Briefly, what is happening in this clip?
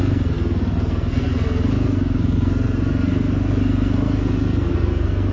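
Off-road motorcycle engine running under the rider, heard from on board. The revs rise and fall, with brief throttle-offs several times.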